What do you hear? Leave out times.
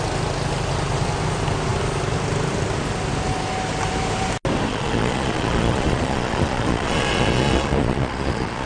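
Steady engine and road rumble heard from inside a moving vehicle.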